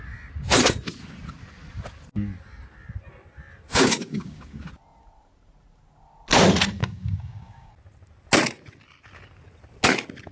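Six sharp gunshots from a hunting gun, fired one every one and a half to three seconds.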